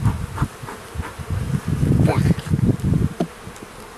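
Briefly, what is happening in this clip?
Honeybees buzzing around an open, well-populated hive during an inspection, with bees passing close to the microphone so the buzz swells and fades.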